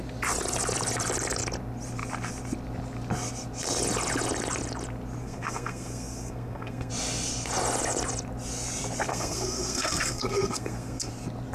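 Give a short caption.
A taster sipping red wine, drawing air through it in a few hissy slurps and swishing it around the mouth, with liquid sounds that fit spitting into a stainless-steel spit cup.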